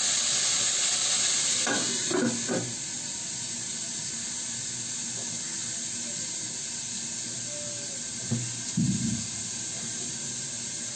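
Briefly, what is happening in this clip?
Bitter gourd and potato slices frying in oil in an aluminium kadai: a steady sizzle broken by a few sharp metal clinks.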